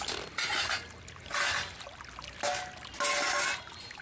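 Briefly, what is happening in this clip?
Water trickling and sloshing.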